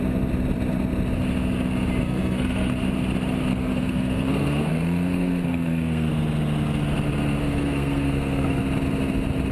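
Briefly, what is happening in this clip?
Microlight trike's engine running steadily while it taxis and rolls along a runway.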